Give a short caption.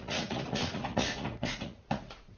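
A screw being driven by hand with a screwdriver through a metal shelf bracket into a wall.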